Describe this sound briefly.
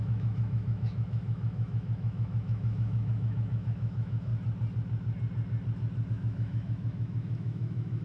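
Ford Mustang GT's 5.0 Coyote V8 idling.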